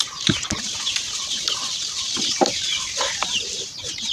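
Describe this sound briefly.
Crisp Indian jujube (ber) fruit being bitten and chewed.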